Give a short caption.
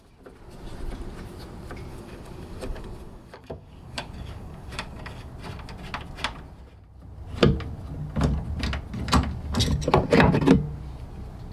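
Hand tools working on a Jeep Wrangler JKU tailgate as its broken check strap is unbolted and pried out: scattered clicks and knocks with rubbing and scraping of metal on plastic.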